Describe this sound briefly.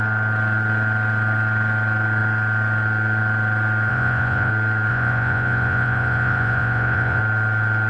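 Model airplane's motor and propeller running at a steady cruise throttle, picked up by the camera on board: a low drone with a steady high whine over it, unchanging in pitch.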